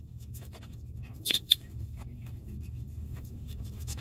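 Hex driver turning the steering servo's mounting screws out of the aluminium axle, with faint metal ticks and scrapes and two sharper clicks about one and a half seconds in, over a steady low hum.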